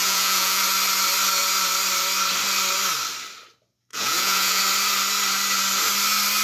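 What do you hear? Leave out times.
Vintage Walita Campeão 70 blender with a 350 W motor running steadily at full speed, chopping acerola cherries in water.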